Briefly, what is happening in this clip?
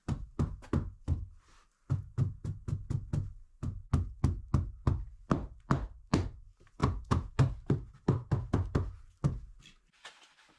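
Rustling and light knocks as rock wool slabs are handled and fitted into wooden framing.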